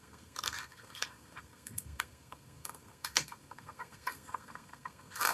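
Release-paper backings being picked and peeled off foam adhesive pads with the fingers: faint scattered clicks and short papery crackles, the loudest a little before the end.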